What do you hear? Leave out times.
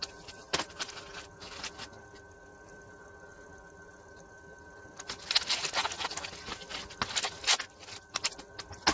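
Thin plastic wrapper crinkling and tearing as a Miniverse capsule's packaging is pulled open by hand, in a few spells of sharp crackling with quiet pauses between.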